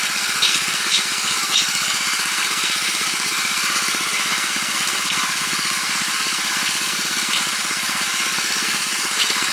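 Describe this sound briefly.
Weima WM 900 7 hp tiller running steadily under load, its rotary tines churning hard, compacted soil, with scattered light ticks through the steady noise.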